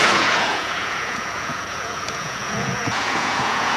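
Highway traffic going by: a vehicle passes with a rush of tyre and wind noise at the start that fades away, and another builds up near the end.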